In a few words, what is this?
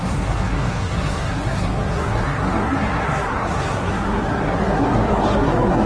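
wind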